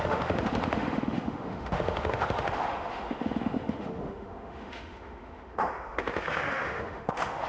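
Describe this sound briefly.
Airsoft guns firing on full auto.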